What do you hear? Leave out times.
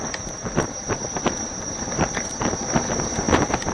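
Wind rushing over a small action-camera microphone on a moving electric unicycle.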